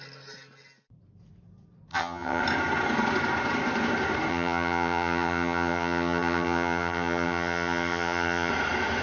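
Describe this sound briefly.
Drill press boring into brass in a cross peen hammer's head.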